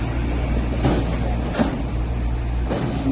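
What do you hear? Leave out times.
Excavator's diesel engine running steadily.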